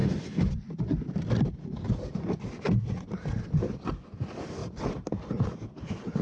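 Foam trim cover under a car's glove box being worked loose and pulled out from beneath the dash: irregular scraping and rustling with scattered plastic clicks and knocks.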